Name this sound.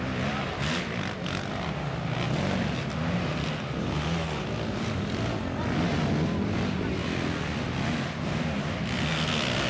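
ATV engine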